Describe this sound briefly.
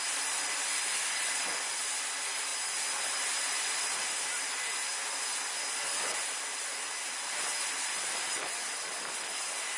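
Steady jet-engine and wind noise across an aircraft carrier's flight deck, with a thin steady high whine.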